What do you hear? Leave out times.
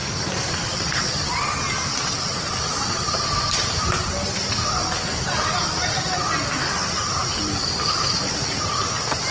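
Forest ambience: a steady high drone of insects.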